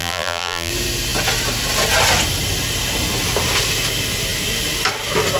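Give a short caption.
Steam locomotive being hand-fired: a steel shovel scraping up coal on the footplate floor and clattering against the firehole, over a steady hiss of fire and steam.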